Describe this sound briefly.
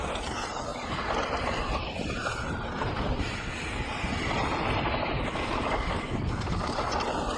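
Mountain bike rolling fast down a dirt singletrack, heard through an action camera's microphone: wind buffeting the mic over the rush and rumble of the tyres on dirt, surging unevenly.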